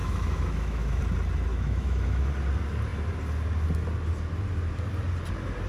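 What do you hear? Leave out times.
Outdoor street ambience.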